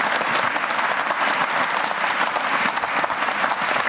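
Audience in a lecture hall applauding: many hands clapping in a dense, steady patter.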